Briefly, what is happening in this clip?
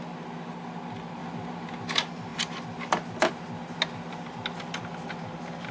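Scattered clicks and light clinks of hand tools and small parts as motorcycle handlebar covers are taken off.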